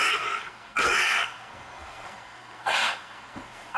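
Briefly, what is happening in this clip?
A man's voice making a series of short, loud, breathy outbursts, six in all.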